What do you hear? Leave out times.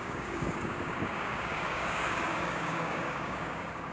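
Distant jet engines of a Boeing 747-400F freighter taxiing.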